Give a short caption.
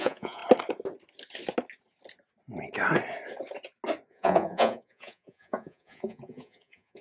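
Potting compost being scooped with a plastic cup and poured into a glass terrarium, heard as several bursts of rustling and pattering with a few knocks, separated by quiet gaps.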